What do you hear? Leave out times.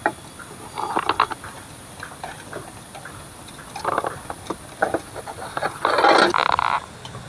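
Light clicks, taps and scrabbling on a clear plastic compartment box holding live crickets, coming in scattered short bursts.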